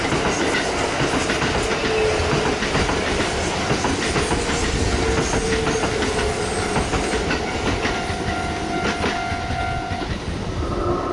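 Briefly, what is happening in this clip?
A Kintetsu train passing over a level crossing, its wheels clacking on the rail joints, while the crossing bell rings.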